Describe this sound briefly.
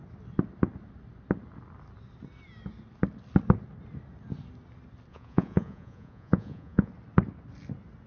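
Fireworks going off.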